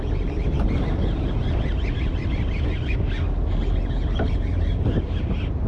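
Wind buffeting the microphone and sea water rushing and sloshing along a boat's hull: a loud, steady rushing noise with a heavy low rumble, and a few light clicks.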